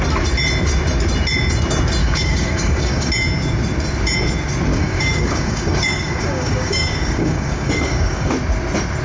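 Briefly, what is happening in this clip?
Locomotive horn blowing a grade-crossing signal.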